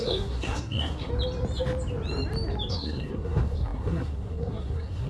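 Small birds chirping in quick, short notes, busiest in the first three seconds and thinning out after, over a steady low rumble.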